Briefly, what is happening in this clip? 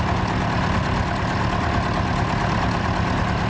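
Tractor engine idling steadily, with an even, unchanging note.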